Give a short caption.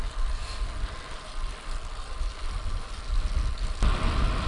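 Wind rushing and buffeting over the microphone of a camera mounted on a moving bicycle, a loud low rumble that gusts up and down.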